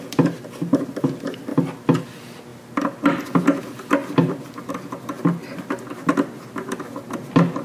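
A screwdriver turning and tightening the screws of a shampoo bowl faucet's cover plate: a run of small irregular clicks and scrapes of metal on metal, with a brief pause about two seconds in.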